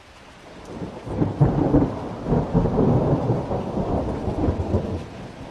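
Rain with rolling thunder rumbling and swelling. About five and a half seconds in, a sudden, far louder clap of thunder crashes in.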